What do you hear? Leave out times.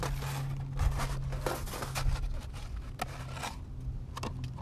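Divider panels being handled and set upright in crusty snow: an irregular run of short scrapes, clicks and knocks as the panels rub and tap against each other and the stand, with snow crunching under hand and knee.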